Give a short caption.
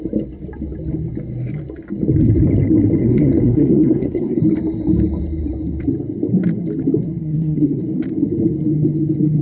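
Muffled underwater sound of a diver's breathing.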